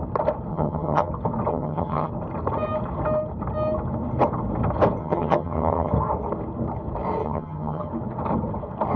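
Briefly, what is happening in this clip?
Water rushing and splashing against the hull of a Laser sailing dinghy under way, with wind on the microphone and frequent sharp taps and knocks.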